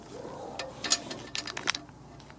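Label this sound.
metal parts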